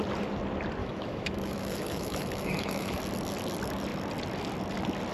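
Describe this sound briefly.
Choppy lake water lapping against an inflatable float tube, with wind on the microphone and scattered light clicks. A low steady hum runs underneath.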